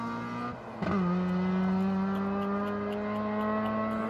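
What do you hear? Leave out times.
Two cars launching hard in a drag race, a BMW 4.4-litre V8 and a Daewoo Nexia with a 2-litre Opel four-cylinder, at full throttle.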